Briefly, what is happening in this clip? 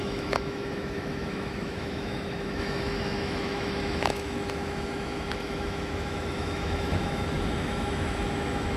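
Double-deck RER A electric train pulling into an underground station platform, with a steady rumble and electric whine that grow louder as it draws alongside.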